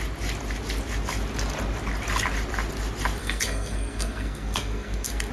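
Hands rubbing soaked soybeans together in a plastic bowl of water, with irregular small clicks of beans and light splashing: the beans are being rubbed to slip off their skins.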